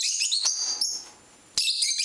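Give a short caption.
Young lovebirds chirping in short, high-pitched bursts.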